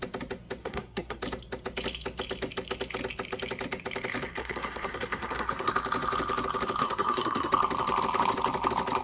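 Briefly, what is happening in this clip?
Decent espresso machine's pump running through an espresso extraction, a steady fast mechanical buzz and hum.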